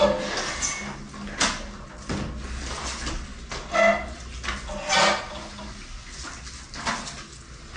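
Rubber floor squeegees pushing water across wet ceramic tiles: a series of wet swishing scrapes, the two loudest about halfway through with a short squeak to them.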